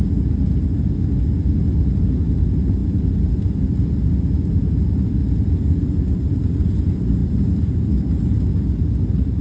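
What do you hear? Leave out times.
Steady low rumble of a jet airliner's engines and airflow, heard inside the passenger cabin.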